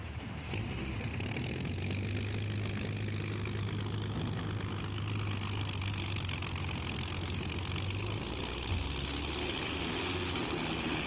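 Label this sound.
amphibious vehicle engine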